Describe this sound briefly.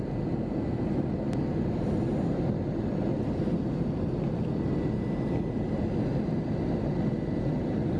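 Steady cabin noise inside an Airbus A321 airliner descending on approach: a constant roar of engines and airflow with a faint high whine held steady.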